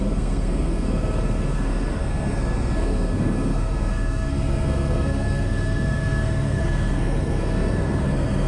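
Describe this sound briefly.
Airbus H125 helicopter heard from inside the cockpit during its descent to a landing: a steady rotor and turbine drone with a thin, constant whine over it, unchanging throughout.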